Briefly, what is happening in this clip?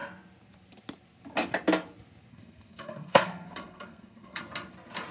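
Heavy steel door of a Gardall depository safe being swung back and forth on its hinges, with repeated, irregular metal clanks and short scrapes.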